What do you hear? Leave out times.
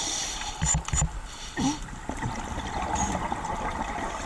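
Scuba diver breathing through a regulator underwater.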